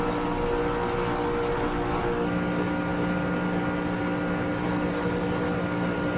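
Performance car engine running hard at a steady high pitch, with a step change in its tone about two seconds in.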